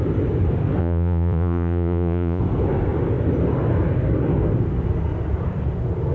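Twin rear-mounted jet engines of a large Gulfstream business jet climbing out after takeoff: a loud, steady, deep rumble.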